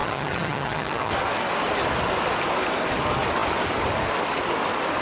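Steady rushing of a river in flood: fast-flowing floodwater making a continuous, even noise.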